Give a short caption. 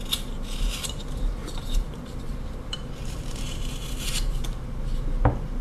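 Carving knife shaving and slicing a basswood blank in short, irregular strokes, each cut a dry scraping rasp.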